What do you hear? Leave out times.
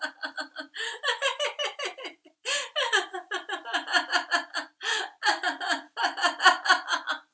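A woman laughing heartily in a deliberate laughter-yoga exercise.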